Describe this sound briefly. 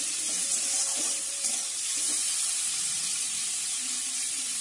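Small prawns frying in a little oil in a metal kadai: a steady sizzle, with a metal spatula scraping and tapping the pan now and then.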